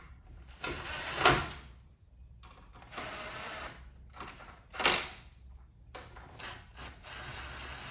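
Cordless drill running bolts down into a supercharger cover plate in several short runs of a second or more each. The runs near one and a half seconds in and near the middle end in a loud peak as a bolt snugs down, before final torquing by hand.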